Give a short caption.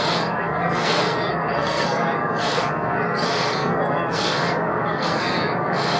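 A dog panting in a quick, even rhythm, over a steady low hum.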